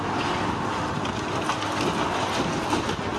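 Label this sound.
diesel engine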